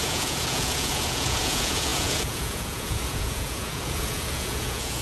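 Heavy downpour: a steady hiss of rain with a low rumble underneath, the hiss easing slightly about two and a half seconds in.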